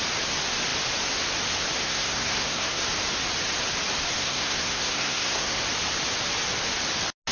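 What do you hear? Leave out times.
Television static.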